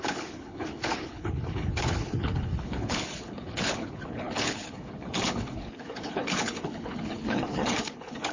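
Replica of Richard Trevithick's early steam locomotive running on rails, puffing in sharp beats roughly once a second, with a low rumble of the engine beneath.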